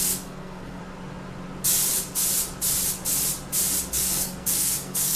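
Gravity-feed paint spray gun on compressed air hissing in short bursts as the trigger is pulled for each pass: two near the start, then a run of about eight, roughly two a second, laying on a first coat of paint. A steady low hum of the booth's extraction fan runs underneath.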